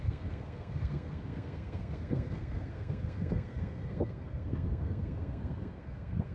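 Mixed freight train's cars rolling past: a steady low rumble of wheels on rail with scattered clacks from the wheels every second or so.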